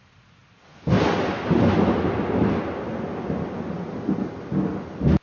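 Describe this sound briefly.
A loud thunderclap over a rain-like hiss, rumbling and crackling in several swells.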